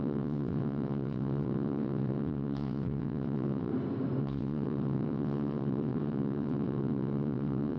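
Steady machinery hum filling a fish-processing room, with a few sharp knocks from the knife and fish on the cutting table, the loudest about three seconds in.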